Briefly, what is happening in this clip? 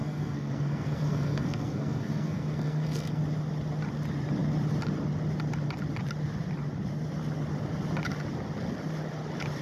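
Jet ski engine running steadily at speed over the rush of water spray and wind on the microphone.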